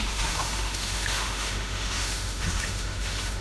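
Creamy shrimp pasta sauce simmering in a frying pan, with soft wet stirring from a spatula turning the pasta and a few light ticks.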